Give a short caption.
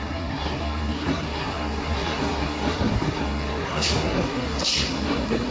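Berlin U-Bahn U7 train pulling into an underground station, a deep rumble building as it approaches along the platform.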